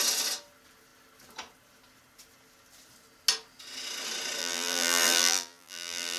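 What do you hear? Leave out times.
Bowl gouge shaving wood from a bowl blank spinning on an electric lathe: three rasping cuts.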